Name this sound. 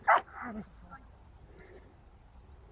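dog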